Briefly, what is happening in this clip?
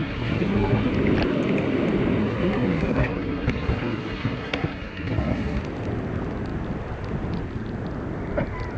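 Ocean surf breaking and washing around, with wind buffeting the microphone.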